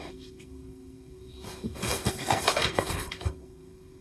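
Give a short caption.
Flat-pack laminated bookshelf panels being handled during assembly.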